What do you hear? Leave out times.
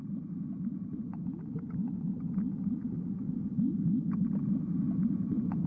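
Atmospheric intro of a progressive rock recording: a low rumbling drone full of short rising swoops, with scattered clicks and ticks above it, swelling gradually louder.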